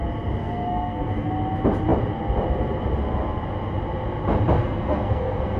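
Onboard running sound of a JR East E721 series electric train's motor car at speed: a steady rumble from the wheels and running gear with a faint whine that rises slightly and stops a little under two seconds in. Twice, a quick pair of clicks as the wheels cross a rail joint.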